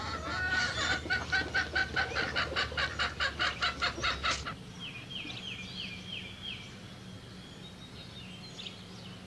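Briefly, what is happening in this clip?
Domestic fowl calling.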